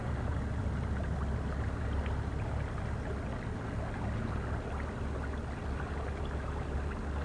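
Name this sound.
river water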